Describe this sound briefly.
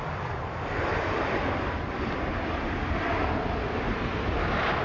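American Airlines twin-engine jet airliner landing: a falling engine whine and low rumble as it comes over on short final.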